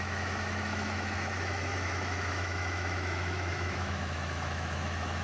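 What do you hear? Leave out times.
Mitsubishi BD2F bulldozer's diesel engine running steadily, with a deep even drone that barely changes.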